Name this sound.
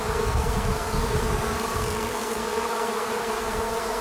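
bee swarm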